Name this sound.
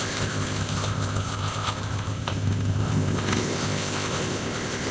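motorcycle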